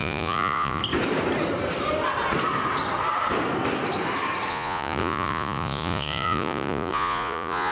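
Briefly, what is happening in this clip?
A basketball being dribbled on a hardwood gym floor, the bounces echoing in a large hall, with indistinct voices throughout.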